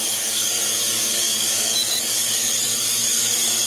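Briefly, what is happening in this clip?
Huajun W606-3 quadcopter's four brushed motors and propellers whining at a steady high pitch.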